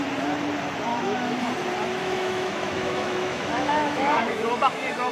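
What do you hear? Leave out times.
Flash-flood water rushing in a steady roar.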